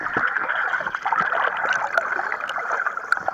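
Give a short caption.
Wind on the microphone and sea water washing at a boat's side.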